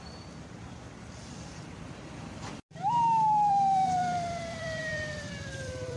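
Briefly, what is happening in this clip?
Ambulance siren.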